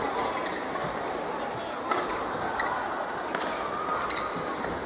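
Badminton rackets striking a shuttlecock back and forth in a doubles rally: several sharp hits, spaced about half a second to a second apart, over the steady background noise of a large hall.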